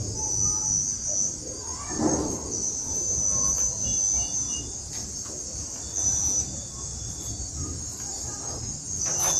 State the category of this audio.
Soundscapes > Nature